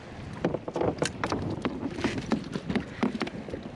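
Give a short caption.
Irregular clicks and knocks of a small black sea bass being handled and unhooked on a kayak deck.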